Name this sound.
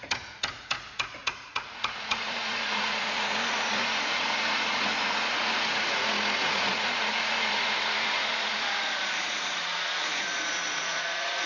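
angle grinder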